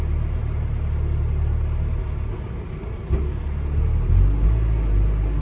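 John Deere loader tractor's diesel engine running as the tractor drives along, heard from inside the cab as a steady low rumble.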